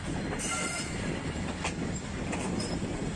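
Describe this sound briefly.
Passenger train coaches running along the track, heard from an open coach door: a steady rumble of wheels on rails.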